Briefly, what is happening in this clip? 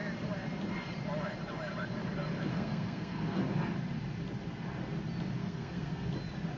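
Airbus A340-600's four Rolls-Royce Trent 500 jet engines running as the airliner rolls along the runway.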